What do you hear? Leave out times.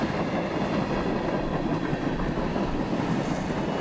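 Freight train of covered hopper cars rolling past, with a steady rumble and clatter of steel wheels on the rails.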